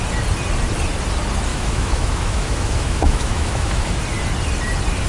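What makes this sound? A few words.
ambience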